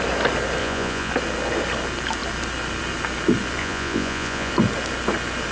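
Water sloshing with a few short, soft splashes against a boat's side as a muskie is held in the water beside the hull.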